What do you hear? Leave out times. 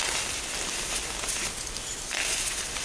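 Reformed gym chalk being broken and crushed by hand: a plain white chalk round snaps with several sharp cracks, between soft, powdery crumbling as the pieces are squeezed to dust.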